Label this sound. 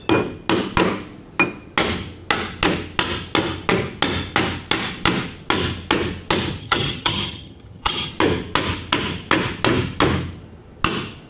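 metal bar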